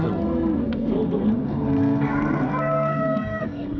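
Cattle mooing: long, overlapping low calls, with a higher-pitched call late on that ends shortly before the close.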